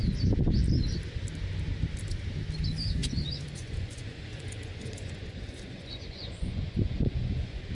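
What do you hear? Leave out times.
Wind buffeting the microphone in uneven gusts, with birds chirping faintly in the background.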